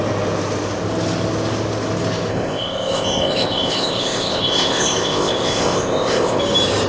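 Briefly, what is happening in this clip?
Caterpillar 365B demolition excavator running at work, its diesel engine and hydraulics giving a steady low drone.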